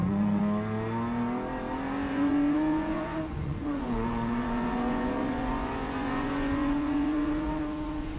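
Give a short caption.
Race car engine heard from inside the cockpit, pulling hard with rising revs.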